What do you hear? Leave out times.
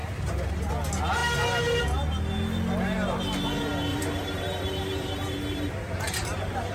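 Busy street bustle: crowd chatter with vehicle horns honking several times.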